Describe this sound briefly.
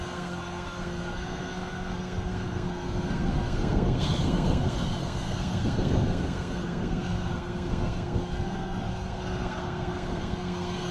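John Deere tractor's diesel engine running hard and steady while the tractor is stuck in deep mud.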